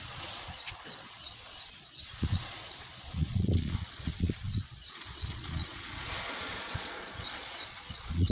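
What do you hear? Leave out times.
Soybean seeds rustling as gloved hands stir and turn them on a plastic sheet while mixing in a seed-treatment chemical. Runs of quick, high chirps repeat throughout, and there are low rumbling bursts.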